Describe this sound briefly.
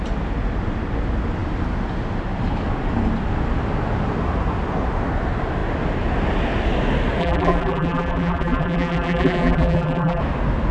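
Road traffic on a busy street: cars passing steadily.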